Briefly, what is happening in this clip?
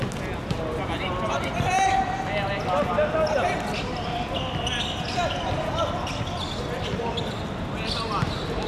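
Footballers shouting and calling to each other across an outdoor court, with repeated thuds of the ball being kicked and bouncing on the hard playing surface.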